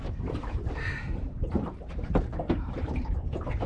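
Scattered knocks and thuds as a freshly caught snapper is handled in a small fishing boat, over a steady low rumble. A short higher pitched sound comes about a second in.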